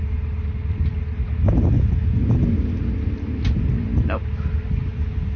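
Narrowboat diesel engine running steadily under way, a continuous low rumble with a steady hum.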